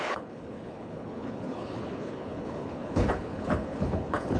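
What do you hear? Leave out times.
Table tennis rally: the ball clicks sharply off rackets and table.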